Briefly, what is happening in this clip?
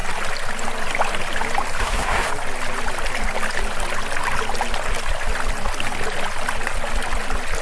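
Steady running-water sound like a stream.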